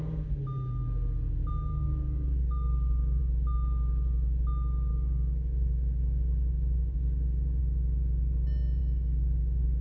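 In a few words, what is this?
car engine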